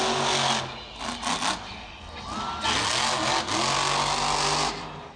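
Monster Energy monster truck's supercharged V8 engine revving hard, in two loud bursts: one at the start and another from about two and a half to four and a half seconds in, easing off between them.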